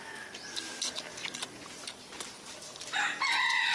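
Rooster crowing, loud in the last second and running on past it. Before that there is a fainter, drawn-out crow in the first two seconds and a few sharp clicks.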